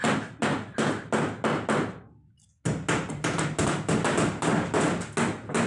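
Hammer blows against a plywood ceiling overhead, in quick even strokes about three a second, with a short break a little before halfway.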